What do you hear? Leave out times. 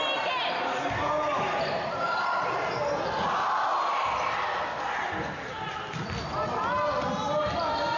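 Basketball game sounds in a large gym: the ball bouncing on the hardwood floor and sneakers moving, under continuous voices of spectators and players.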